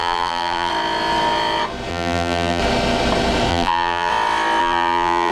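Skew chisel cutting a spindle turning on a wood lathe: a steady ringing hiss of the cut in two passes. The first pass ends about one and a half seconds in, the lathe runs quieter for a couple of seconds, and the second pass starts about three and a half seconds in.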